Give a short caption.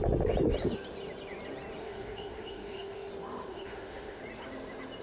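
Water churning and sloshing as legs kick through the loch beneath a floating photography hide, heard underwater, with irregular knocks.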